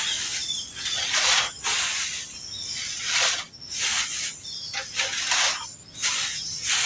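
Dry wood shavings rustling as handfuls are scooped up and dropped into a metal drum being loaded as a charcoal kiln, heard as faint, irregular bursts of rustle about every second.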